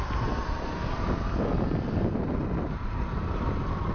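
Sur-Ron electric dirt bike being ridden off-road: a thin electric-motor whine that rises a little and fades about halfway through, over a loud rough rumble of the ride on knobby tyres.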